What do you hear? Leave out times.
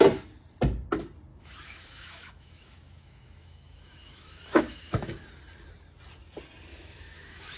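Losi Micro-B electric RC buggy driven in short bursts on a dew-wet wooden deck, its motor whirring and tyres scrubbing and squealing, with several sharp knocks, often in pairs, as it hits and crashes into things.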